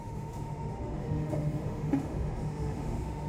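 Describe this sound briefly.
Steady low mechanical hum.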